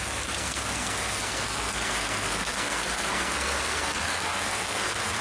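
Steady rain falling, an even hiss of drops.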